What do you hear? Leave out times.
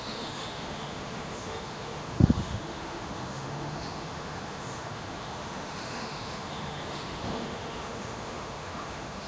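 Outdoor ambience.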